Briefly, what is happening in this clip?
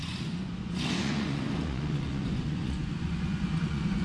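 Freshly built Schwanke Engines Stage I street performance engine in a 1955 Chevrolet 3100 rolling chassis starting up.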